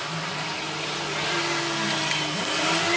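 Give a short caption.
A vehicle passing by.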